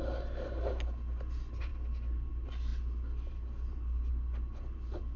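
Steady low room hum with a faint thin whine above it, and a few faint clicks and taps as small metal red dot sights are handled on a cardboard box.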